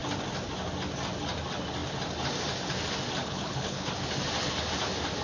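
A steady mechanical hum and hiss throughout, with the rustle of rice paddy seed being scooped in a basket and poured into a sack.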